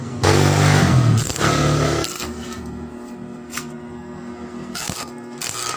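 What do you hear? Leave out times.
Stick (arc) welding tack welds on a galvanized steel sheet box, with a steady electric hum from the welder throughout.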